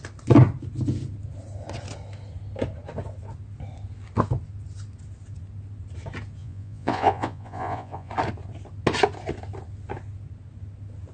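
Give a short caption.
Oracle cards handled on a tabletop: sharp taps as the deck, a book and the cards are set down and moved, with soft sliding and rustling in between.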